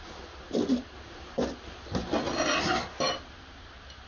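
Handling sounds of a steel knife tang and wooden handle scales being fitted together: a few short knocks, with a scraping rub of wood and metal a little after the middle.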